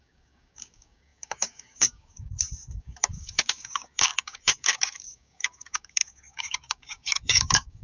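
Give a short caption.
Handling noise close to a rifle-mounted thermal riflescope's built-in microphone.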